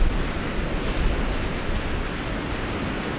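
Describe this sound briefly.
Sea surf washing steadily in a continuous hiss.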